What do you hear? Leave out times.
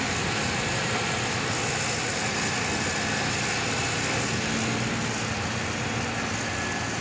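Hitachi hydraulic excavator's diesel engine running steadily as the crawler moves across mud.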